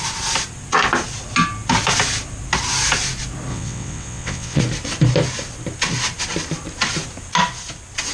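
Stiff hand brush sweeping drilling debris off a drill press's metal table and vise toward a plastic dustpan, in short irregular scrubbing strokes with light clicks. There is a sharp tap a little before the end.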